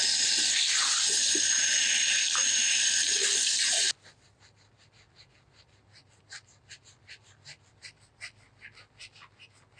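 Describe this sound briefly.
Water from a shampoo basin's hand-held sprayer running over wet hair.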